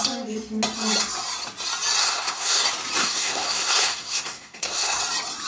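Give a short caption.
Metal spoon stirring salt and sugar into water in an enamel bowl to dissolve them for pickling brine, scraping and swishing against the bowl's bottom and sides.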